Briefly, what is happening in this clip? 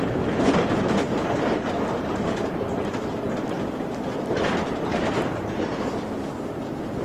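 Ride noise inside a moving Mercedes-Benz Citaro G C2 NGT articulated natural-gas city bus: a steady rumble of engine and road, broken by a few short rattles and knocks from the body.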